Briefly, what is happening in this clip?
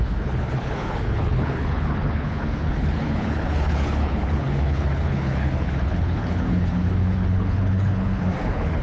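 Steady low rumble of city road traffic and vehicle engines, with no single event standing out.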